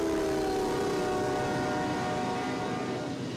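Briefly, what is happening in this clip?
Diesel-hauled intermodal freight train approaching and passing: the rumble grows.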